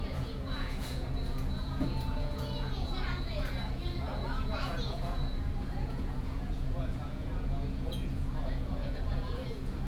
In the fast-food restaurant, McDonald's
Taipei City, Taiwan, 2 June